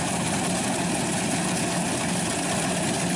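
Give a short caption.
Kubota rice combine harvester running steadily under load as it cuts rice, its diesel engine and threshing machinery making a loud, unbroken drone that grows a little louder as it comes closer.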